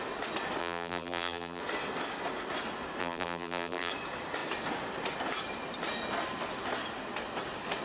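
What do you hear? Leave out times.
Railway coaches rolling past on jointed track, their wheels clicking over the rail joints, with some wheel squeal.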